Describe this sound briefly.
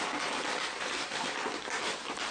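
Kraft-paper mailer and plastic bubble wrap being handled and opened by hand.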